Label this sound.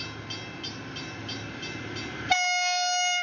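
train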